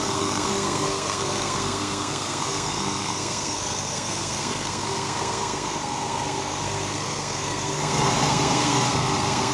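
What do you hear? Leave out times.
Paper tube sanding and waxing machine running.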